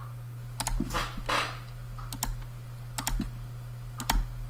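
Computer mouse clicking at an irregular pace, some clicks in quick pairs, as roto points are placed by hand, over a steady low electrical hum.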